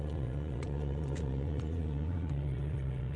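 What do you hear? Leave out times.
A 7.4 L 454 big-block V8 in a Chevy 2500 pickup pulling along the road, loud, with an open exhaust: it splits into a Y after the manifolds and runs with no catalytic converter or mufflers. Heard from inside the cab.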